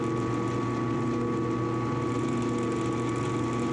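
Drill press motor running at a steady speed, a loud even hum made of several steady tones, as a small bit drills a hole through the plastic fin of a crossbow bolt.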